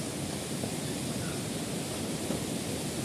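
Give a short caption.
Mountain river rushing over boulders below a footbridge: a loud, steady roar of white water.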